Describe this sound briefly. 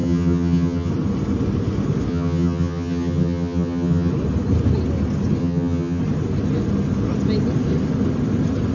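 Car road noise heard from inside the cabin while driving: a steady low rumble of engine and tyres.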